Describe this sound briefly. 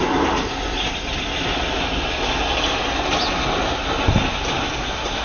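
Gas torch flame hissing steadily as it slowly heats a new starter ring gear, expanding it to shrink-fit onto the flywheel.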